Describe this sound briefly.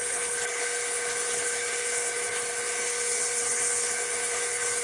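Wood lathe running with a steady motor whine while micro-mesh sanding pads rub against the spinning Alumilite resin pen blank. The high hiss of the rubbing drops out briefly several times as the pad is lifted or changed.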